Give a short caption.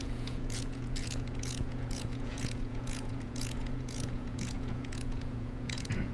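Ratchet wrench clicking in quick runs of strokes with short pauses, as the rocker box bolts are run down and torqued.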